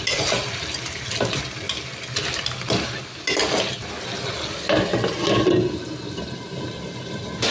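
Crab pieces sizzling in masala in a steel wok while being sautéed down, with a metal spatula stirring and scraping and giving sharp clicks against the pan. The sizzle drops for a moment about six seconds in, then comes back louder near the end.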